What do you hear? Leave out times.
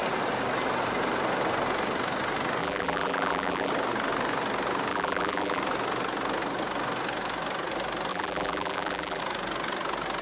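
Helicopter hovering low overhead during a hoist winching, its rotor and turbine noise a loud, steady wash of sound with a thin high whine over it.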